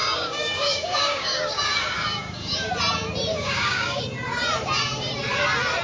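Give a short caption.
A group of young schoolchildren chattering at once, many high voices overlapping.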